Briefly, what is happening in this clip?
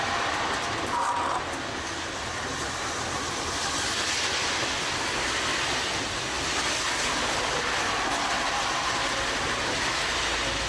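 Road traffic passing, swelling and fading several times over a steady background of outdoor noise. A few light clicks come in the quieter stretch.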